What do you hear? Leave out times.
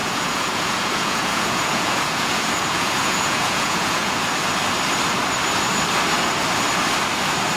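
English Electric Lightning's twin Rolls-Royce Avon turbojets running at taxi power, a steady loud jet roar with a thin, high, steady whine over it.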